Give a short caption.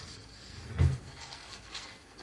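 Dry cat kibble rattling and rustling as it is poured out of a plastic tub.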